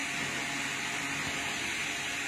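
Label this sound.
background hiss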